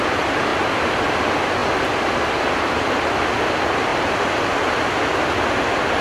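Steady, loud rushing of a mountain torrent over a stony bed, cutting in suddenly.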